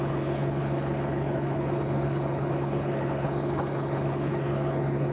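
John Deere 1025R compact tractor's turbocharged diesel engine running at a steady speed while pushing snow with a front blade.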